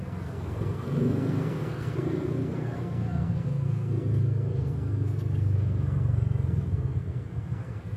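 Steady low rumble of a running motor, with faint voices in the background.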